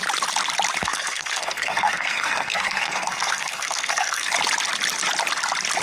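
Small forest stream trickling and babbling steadily over leaves and rocks. A low thump about half a second in, and a boot stepping across the stream near the end.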